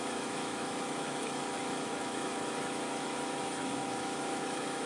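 An engine running steadily at idle: a constant, even hum.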